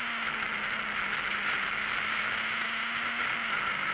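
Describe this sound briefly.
Citroën Saxo VTS rally car's four-cylinder engine driven hard, heard from inside the cabin: the revs climb and drop again and again through the bends, over a loud steady din of engine and road noise.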